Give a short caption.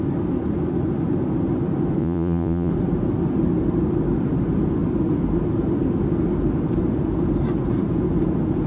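Steady cabin noise of a Boeing 737-700 in flight, heard from a window seat over the wing: the engines and rushing air make a deep, even rumble. The wing's speed brakes are raised for the descent.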